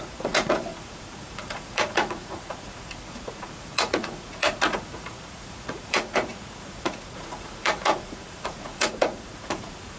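Front-panel tactile microswitch buttons of a Technics ST-CH510 tuner being pressed one after another, about seven presses, each a sharp click or a close pair of clicks, spaced irregularly a second or two apart. The switches are freshly replaced and feel nicely springy.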